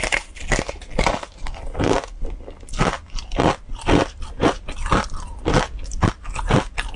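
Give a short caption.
Biting and chewing hard frozen green powdery ice close to the microphone.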